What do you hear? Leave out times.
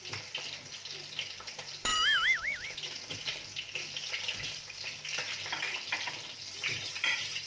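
Chicken pieces frying in hot oil in a pan, a steady sizzling crackle, with occasional sharp clinks of a fork against the pan.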